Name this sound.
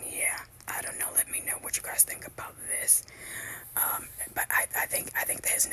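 whispering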